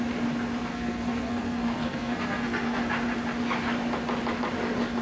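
Pencils scratching on paper in short, irregular strokes as players work a math problem, over a steady low electrical hum.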